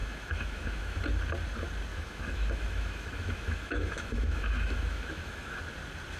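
Wind rumbling on the microphone in uneven gusts, with a few light clicks and taps, the sharpest about four seconds in.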